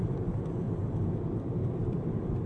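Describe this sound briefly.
Steady road and engine noise of a car driving through a road tunnel, heard from inside the car.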